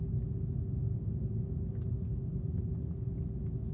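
Steady low rumble in the cabin of an Airbus A330-300 with Rolls-Royce Trent 700 engines as it taxis after landing, with a steady hum above it.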